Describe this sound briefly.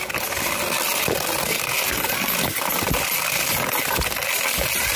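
Plastic toy truck wheels rolling over gritty concrete: a steady scraping rattle with scattered sharp clicks.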